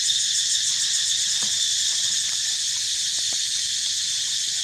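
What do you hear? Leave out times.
Steady, high-pitched chorus of insects, with a few faint ticks.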